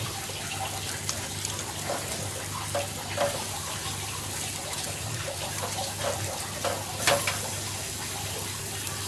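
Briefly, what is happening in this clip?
Turkey breast sizzling on a grill over hot charcoal: a steady hiss, with a few faint clicks of metal tongs handling the meat.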